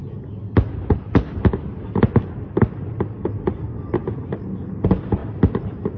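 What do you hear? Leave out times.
Aerial firework shells bursting in quick, irregular succession.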